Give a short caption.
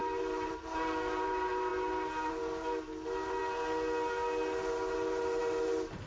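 A multi-note chime train whistle sounding a steady chord in three long blasts.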